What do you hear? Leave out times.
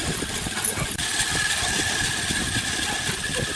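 Wood lathe running with a laminated blank spinning, a steady motor whine under it.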